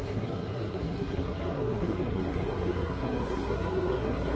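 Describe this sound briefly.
Subway car running, heard from inside.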